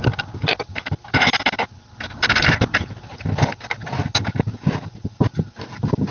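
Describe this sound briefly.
Metal washers and wing nuts clinking and scraping as they are handled and threaded onto the bolts of a wooden clamping board, with irregular knocks and taps of wood on the workbench.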